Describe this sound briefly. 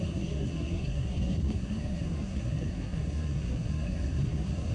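Steady rush of airflow over a two-seat glider's canopy, heard inside the cockpit.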